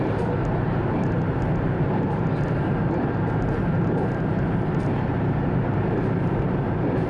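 Ise III-type diesel railcar running at speed, heard from inside the car: a steady engine drone mixed with wheel and rail noise.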